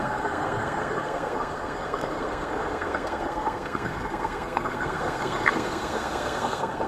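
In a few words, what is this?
scuba bubbles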